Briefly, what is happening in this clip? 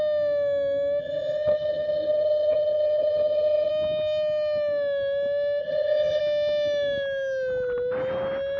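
A man imitating a siren with his voice: one long held wail with a slight waver.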